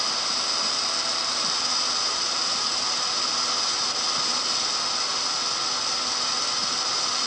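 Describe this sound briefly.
Steady hiss with faint, even hum tones under it: the background noise of an old tape recording with no narration, broken by a couple of faint clicks.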